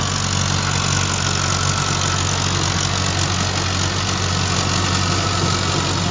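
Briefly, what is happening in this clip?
Mahindra Arjun tractor's diesel engine running steadily under load while pulling a rotary tiller through the field.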